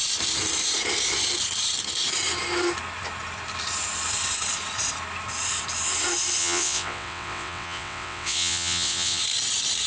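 Turning chisel cutting a spinning wooden blank on a wood lathe: a hissing scrape as shavings peel off, in three long cuts with two short pauses between them, over a faint low hum.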